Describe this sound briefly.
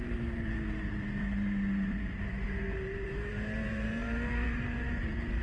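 Kawasaki Z900's inline-four engine under way, its pitch rising and falling again and again as the throttle is rolled on and off through a run of corners. Heavy wind rush on the helmet-mounted camera runs underneath.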